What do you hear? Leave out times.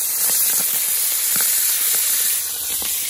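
Salmon head pieces frying in hot oil in a frying pan: a steady sizzle with a few sharp crackles as the pieces are turned with tongs.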